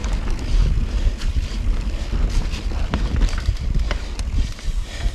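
Wind buffeting the action camera's microphone as a mountain bike rolls fast down a dirt singletrack, with tyre noise on the dirt and scattered clicks and rattles from the bike over roots and stones.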